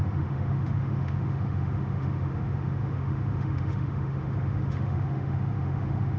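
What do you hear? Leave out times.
Tractor engine running steadily under load, heard from inside the cab, while it powers a grain cart's unloading auger moving soybeans into a grain trailer.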